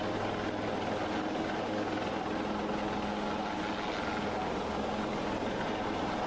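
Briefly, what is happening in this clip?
HAL Dhruv Advanced Light Helicopter hovering, its rotor and turbine engines running steadily while a rescuer and a survivor are winched up.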